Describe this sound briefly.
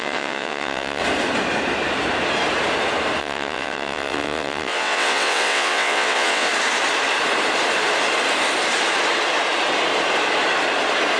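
A long train of empty steel ore hopper cars (ore jennies) rolling steadily past close by: a loud, continuous rumble and clatter of steel wheels on rail.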